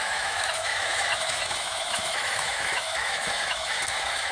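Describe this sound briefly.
Toy remote-control dump truck's small electric motor and gearbox whirring steadily as it drives over rough ground.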